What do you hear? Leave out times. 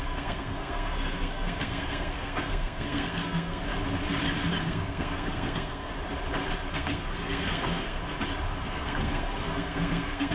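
A passenger train running on the Trans-Siberian Railway, heard from inside the carriage as a steady rumble with the clickety-clack of wheels over rail joints.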